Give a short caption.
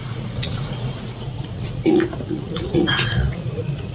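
Hand-eating of rice and egg curry from steel plates: fingers squishing and mixing the wet rice, chewing, and small scattered clicks of fingers against the plates, over a steady low hum.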